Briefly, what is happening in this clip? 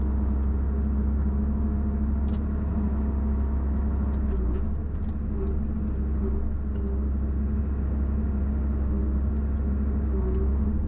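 Valmet 860 forwarder's diesel engine running steadily, heard from inside the cab, while the crane is worked to load heavy logs.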